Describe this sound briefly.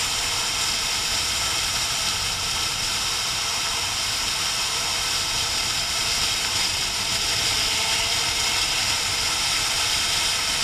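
Steady rushing wind and road noise on a camera mounted on a sport motorcycle riding at speed, with the bike's engine running underneath at an even pace.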